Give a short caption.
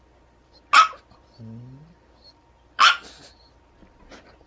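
Pug barking in a temper tantrum.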